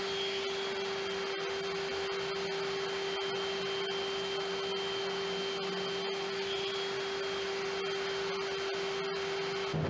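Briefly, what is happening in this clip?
A Porter-Cable bench belt sander runs as a solid mahogany table leg is sanded against its belt, making a loud steady rush.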